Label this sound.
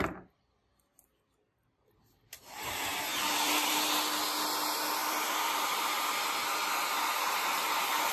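hair dryer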